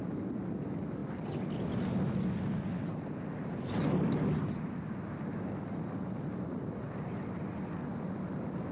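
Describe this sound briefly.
Gyroplane in flight heard from its open cockpit: steady engine and propeller drone under wind rush.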